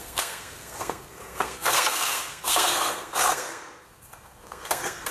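Aluminium extension arm of a mitre saw stand being slid out along its rail: a metallic sliding noise with several clicks, the longest and loudest slide starting about one and a half seconds in.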